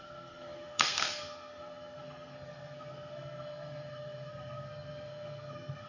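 A small 450 W inverter stick welder is switched on and idling with a steady high whine. About half a second in there is a short, loud crackle, and near the end the electrode is struck and the arc starts to crackle briefly.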